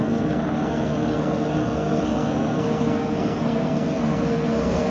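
A steady mechanical drone holding several fixed pitches over a low rumble.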